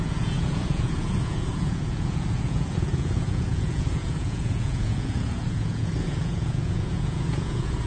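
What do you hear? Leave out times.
Motor scooter engines running in slow, crowded traffic.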